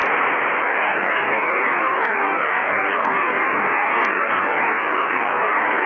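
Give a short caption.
Para Falls on the Caura River pouring in flood: a steady, even rushing of falling water.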